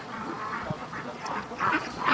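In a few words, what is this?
duck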